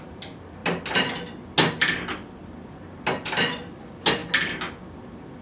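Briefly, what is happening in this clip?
Glass marbles running through a wooden single-rail escapement.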